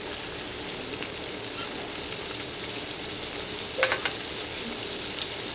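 Beignet dough deep-frying in oil on low heat: a faint, steady sizzle. A few light clicks of a metal fork against the dough and the aluminium pot come about four seconds in and twice more near the end as the beignets are turned.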